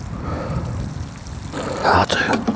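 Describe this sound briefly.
Water pouring from a plastic watering can onto soil, faint.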